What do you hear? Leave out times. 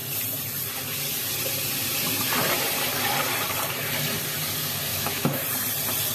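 Kitchen tap running into a plastic basin in a stainless steel sink while hands rub and rinse pieces of raw oxtail.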